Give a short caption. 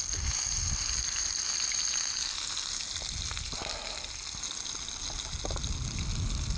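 Fish pieces sizzling as they fry in oil in a frying pan on a portable gas camp stove, a steady high hiss. A few light clicks of metal tongs come through it.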